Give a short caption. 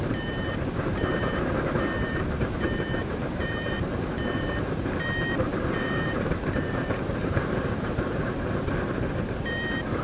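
Paragliding variometer beeping in rising air.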